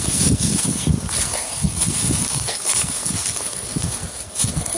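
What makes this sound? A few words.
footsteps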